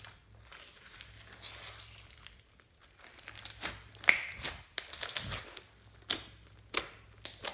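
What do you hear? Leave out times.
Hands squeezing, folding and stretching clear glitter slime packed with small beads: sticky crackling and sharp popping as the slime is worked, in busy spells with short lulls between.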